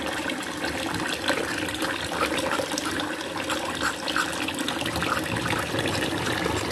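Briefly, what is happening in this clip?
Kitchen tap running steadily into a plastic basin in a steel sink, with splashing as hands wash in the stream.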